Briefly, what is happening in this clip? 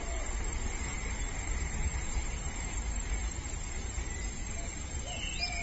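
Countryside ambience: a steady high-pitched insect drone.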